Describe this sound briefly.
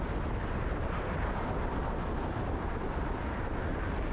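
City street traffic in the rain: a steady hiss and rumble of vehicles.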